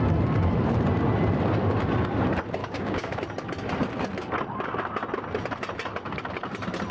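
Roller coaster train running along its steel track: a steady rumble with rapid clattering of the wheels, the clatter growing busier from about two and a half seconds in.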